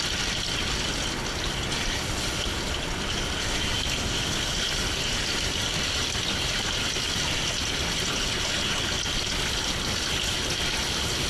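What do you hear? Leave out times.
Steady spray of water from a handheld shower sprayer rinsing a Bedlington terrier's wet coat in a grooming tub, with small irregular splashes.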